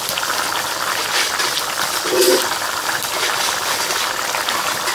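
Curry gravy with potatoes boiling hard in a wok: a steady bubbling with many small pops. A brief low-pitched sound stands out about two seconds in.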